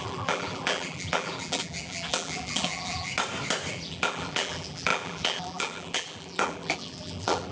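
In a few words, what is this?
forging hammer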